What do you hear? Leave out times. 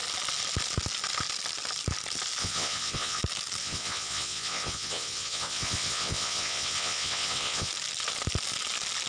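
Parrotfish skin deep-frying in hot oil in a stainless steel wok: a loud, steady sizzle with many sharp pops and crackles throughout.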